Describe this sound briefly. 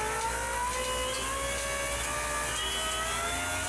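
MSD Pro-Mag 44 magneto test stand running and firing a rail of spark plugs.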